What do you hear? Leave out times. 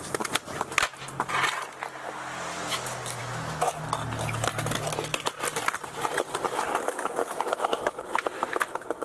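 Skateboard rolling on sidewalk concrete, the wheels rattling with many small clicks and knocks.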